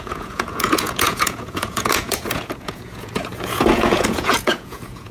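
Clear plastic Sharpie marker case being worked open and handled: irregular crackles and clicks of stiff plastic, with a louder knock about three and a half seconds in.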